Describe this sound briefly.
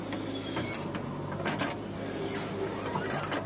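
JCB 3DX backhoe loader's diesel engine running steadily as the backhoe digs and swings.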